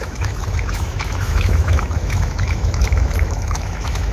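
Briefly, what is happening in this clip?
A litter of Golden Retriever puppies lapping from a shared metal feeding pan: many small, irregular wet clicks over a steady low rumble.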